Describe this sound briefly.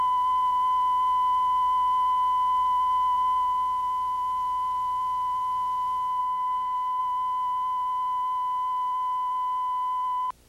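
Television line-up test tone sounding with colour bars.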